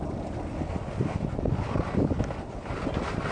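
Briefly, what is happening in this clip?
Wind buffeting the microphone in irregular gusts, over water splashing and lapping close by.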